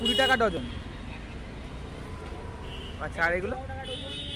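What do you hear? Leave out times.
Street traffic with a steady low rumble and several short vehicle horn toots, with people talking over it.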